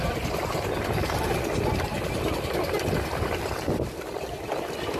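Wind buffeting the microphone over choppy sea water, an uneven low rumble, with faint voices; a brief sharp sound about four seconds in.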